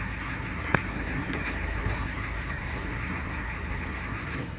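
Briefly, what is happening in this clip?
Kubota compact tractor's diesel engine idling steadily.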